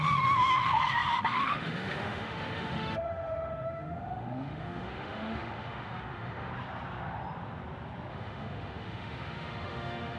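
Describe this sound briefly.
Polaris Slingshot three-wheeler drifting, its four-cylinder engine revving up and down while the driven rear tyre squeals and skids. There are several passes, and the sound changes abruptly a few times.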